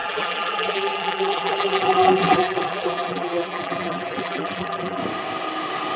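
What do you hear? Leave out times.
JR Kyushu 813-series electric train running in along the platform. Its motors whine in tones that slide downward in pitch as it slows, over steady rail noise, with a high steady squeal.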